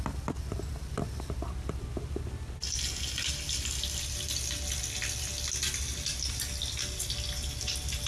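A few light plastic clicks and taps, then, about two and a half seconds in, a sizzle of frying bacon starts abruptly and runs on as a steady crackle with many small pops.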